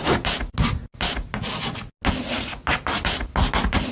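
Chalk writing on a blackboard: about a dozen short scratching strokes, each starting sharply and trailing off, with brief gaps between them.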